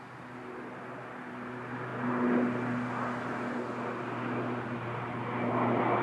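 Dash 8 Q400 twin-turboprop airliner passing low overhead: a steady low propeller hum under a rushing engine noise that swells twice, about two seconds in and again near the end.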